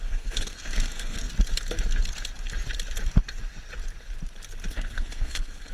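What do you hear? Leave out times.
Mountain bike clattering down a rough dirt and rock trail, heard from a camera on the rider: a steady low rumble from the tyres and wind on the microphone, with many irregular knocks and rattles from the bike as it hits rocks and roots.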